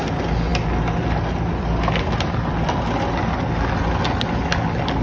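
Electric model train running on its track: a steady low motor hum with scattered light clicks of the wheels and cars over the rails.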